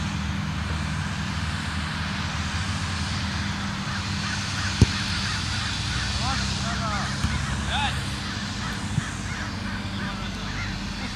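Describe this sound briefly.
Outdoor soccer-game ambience: distant shouts of players over a steady low rumble.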